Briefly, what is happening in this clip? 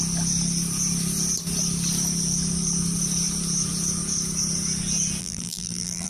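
A steady, high, slightly pulsing chorus of insects chirring, over a steady low hum.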